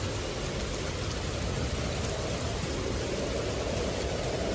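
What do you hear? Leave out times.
Steady rain.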